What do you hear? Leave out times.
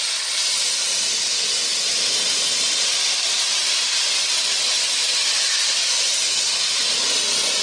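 Compressed-air blow gun hissing as it blows water off a wet-sanded paint panel to dry it. A short blast comes first.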